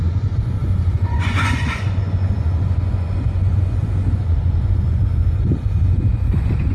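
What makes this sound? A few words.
freight train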